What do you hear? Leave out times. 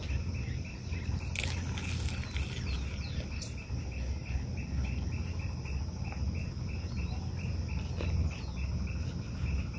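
A cricket chirping in a fast, even pulse.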